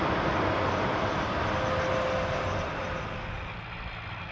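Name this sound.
tractor engine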